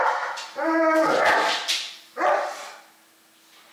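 Doberman barking, three sharp barks in the first two and a half seconds.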